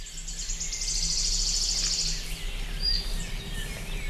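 Forest ambience: an insect trilling in a fast, even pulse for about two seconds, with birds chirping over a low steady hum.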